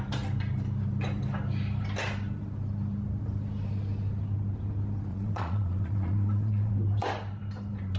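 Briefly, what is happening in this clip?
Steel yoke parts, bolts and tools being handled during assembly: several sharp metal clanks and knocks.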